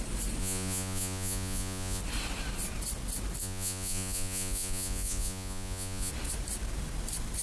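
Stiff-bristled dry brush, wiped almost free of paint, scratching over the raised sculpted sandbags of a miniature base in quick, evenly repeated strokes, several a second. The sound is faint.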